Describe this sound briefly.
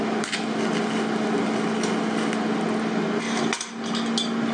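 Steel parts clanking and knocking against each other about half a dozen times, at uneven intervals, as a metal workpiece and its jig are handled on a steel bench, over a steady electrical hum.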